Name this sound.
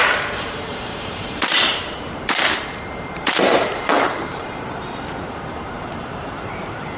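airsoft rifle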